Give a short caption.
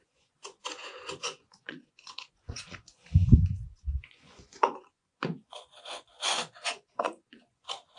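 Small carving knife trimming excess double-sided tape along the edge of a mahogany cutout: a string of short, irregular crunchy cuts and scrapes. A few dull thumps break in.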